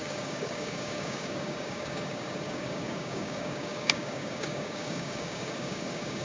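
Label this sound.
hiss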